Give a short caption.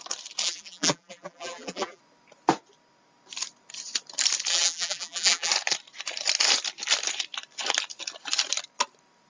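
A sealed trading card box being opened by hand.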